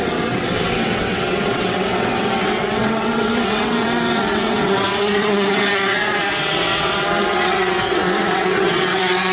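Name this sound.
motorcycle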